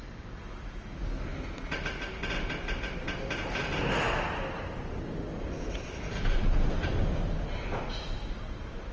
The recording of the ambient with machine sounds at the turntable. Near the Bohdalec and the railway crossing Depo Vršovice.
Česko, European Union